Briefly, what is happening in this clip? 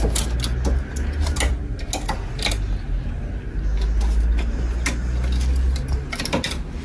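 Handling noise: irregular light clicks and knocks over a low rumble.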